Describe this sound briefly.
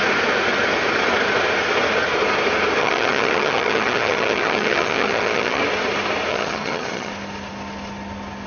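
Milling machine running while a carbide-insert boring bar cuts a hole in a cast rocker arm.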